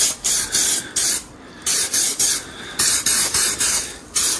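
Aerosol can of fade-out blending thinner sprayed in a string of quick, short hissing bursts, a fraction of a second each, with a brief pause about one and a half seconds in. The thinner is being misted along the edge of fresh clear lacquer to melt that edge into the old paint.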